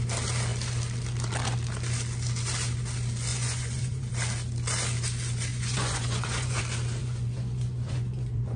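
Plastic packaging crinkling and tearing as a garment is unwrapped, with many short, irregular rustles, over a steady low hum.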